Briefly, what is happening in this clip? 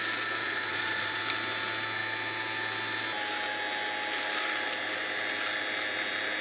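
Small electric motor in a toy whirring.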